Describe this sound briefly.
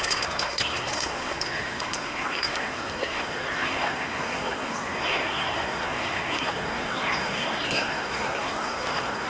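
Birds chirping now and then.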